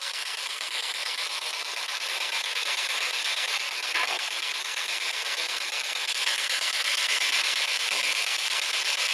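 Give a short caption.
Spirit box sweeping through radio stations: a steady wash of radio static.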